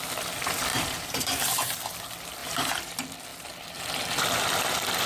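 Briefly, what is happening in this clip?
Cauliflower and beef in masala sizzling in oil in a pot while being stirred with a spoon, which knocks against the pot several times.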